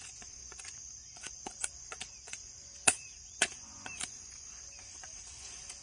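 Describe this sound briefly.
Machete striking and hacking at a dry branch: irregular sharp cracks and knocks.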